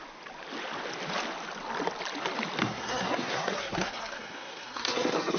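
Canoe paddles dipping and pulling through lake water, with splashes and water lapping at the hull; a louder splash comes about four and a half seconds in.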